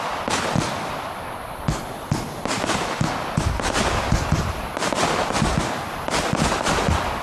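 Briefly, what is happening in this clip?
Shogun "100s Colourful Glitter" 100-shot firework cake firing in quick succession.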